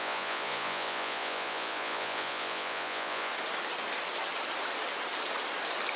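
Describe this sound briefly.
Steady recorded rain ambience: an even patter of rainfall with faint drop ticks scattered through it.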